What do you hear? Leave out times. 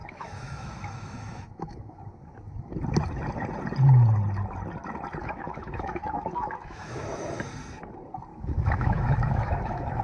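Scuba diver breathing through a regulator underwater.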